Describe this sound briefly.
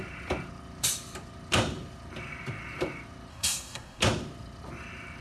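A hand slapping a man's back through his T-shirt.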